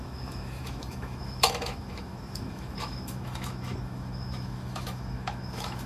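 A plastic cup knocking and tapping on a wooden table: one sharp knock about one and a half seconds in, then a few lighter taps, over a steady low hum.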